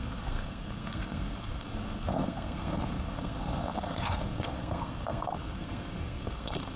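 A few scattered light knocks and short rustles over a faint, steady background.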